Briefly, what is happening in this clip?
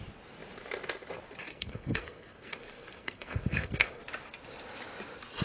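Small screwdriver and hands working on a 3.5-inch floppy drive's metal chassis and circuit board: scattered light clicks and taps of metal and plastic, with a few dull thumps as the drive is handled.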